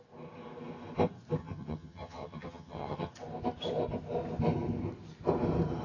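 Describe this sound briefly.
Experimental vocal sounds made into a hand-cupped microphone and amplified: a low hummed tone.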